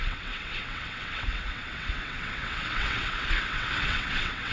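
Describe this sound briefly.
Steady rush of wind on a GoPro HD Hero's microphone during a fast ski descent at about 65 to 90 km/h, mixed with skis running over packed snow, swelling and easing slightly as the speed changes.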